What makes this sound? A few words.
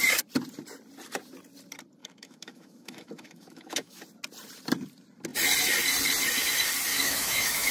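cordless drill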